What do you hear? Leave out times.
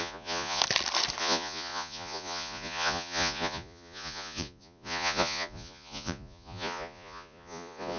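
Cardboard Topps Strata hobby box being opened and its foil-wrapped card packs pulled out and set down: crinkling and rustling of foil wrappers with scraping cardboard and small knocks.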